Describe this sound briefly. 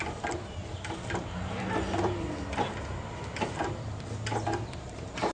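Clicks and knocks of a wrench tightening a wooden blank into a lathe's metal chuck.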